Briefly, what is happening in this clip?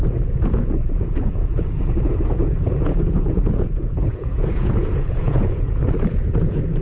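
Steady, loud wind rumble on a bike-mounted action camera's microphone as a mountain bike descends a rough forest trail, with frequent short knocks and rattles as the bike goes over roots and rocks.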